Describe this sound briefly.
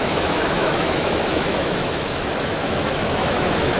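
Steady background hubbub of a busy exhibition hall, many distant sounds blended into an even noise.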